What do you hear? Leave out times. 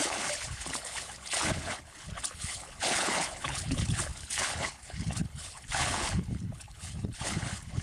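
Muddy water being bailed out of a shallow pool with a plastic bucket: repeated scooping splashes and sloshing, and water pouring out of the bucket onto the bank.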